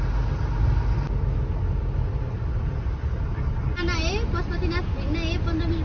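Steady low rumble of a moving tour bus, engine and road noise, heard from inside the cabin. About three and a half seconds in, a woman's voice starts talking over it.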